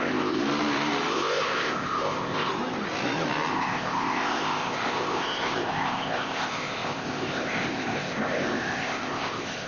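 Several motocross bike engines revving up and down at once, their pitch rising and falling over and over as the riders work around the track.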